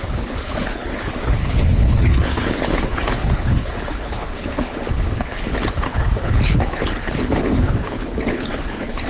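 Wind buffeting the microphone of a mountain bike's ride camera on a fast descent, over the rumble of tyres on a dirt trail. Short knocks and rattles come from the bike over the bumps.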